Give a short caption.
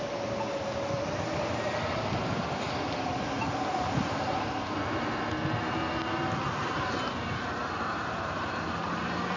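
Sur-Ron electric dirt bike being ridden: a faint motor whine that slides slowly up and down in pitch as the speed changes, over a steady bed of wind and tyre noise.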